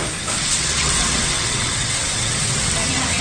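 Busy market background: a steady low rumble under faint chatter of voices, with no one close to the microphone speaking.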